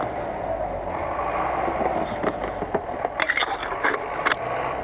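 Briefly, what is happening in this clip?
Off-road engines labouring through deep mud, pitch rising and falling with the throttle.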